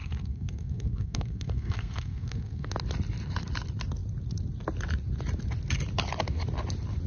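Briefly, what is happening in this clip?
Wood campfire crackling, with frequent sharp pops and snaps over a low steady rumble.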